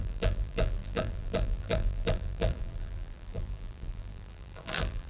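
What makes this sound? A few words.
ratchet wrench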